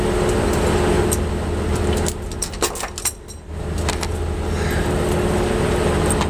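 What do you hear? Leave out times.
Heavy truck engine idling steadily, with scattered sharp metallic clinks and clicks of tow chain and hooks being handled against the steel frame and crossbar.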